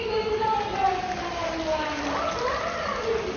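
A parrot held up to a microphone vocalizing in drawn-out, speech-like calls that slide up and down in pitch, with a rising-and-falling call a little past halfway.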